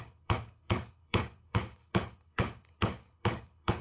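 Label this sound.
hammer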